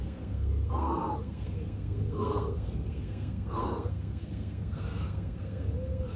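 A man breathing hard through a set of squats, with one short, forceful breath each rep: about five, roughly one every second and a half.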